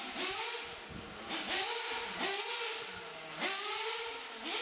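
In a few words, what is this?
nitro RC engine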